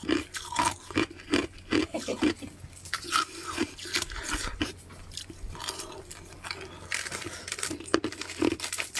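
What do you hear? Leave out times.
A mouth chewing finely crushed ice, with a dense, unbroken run of sharp crunches heard close up.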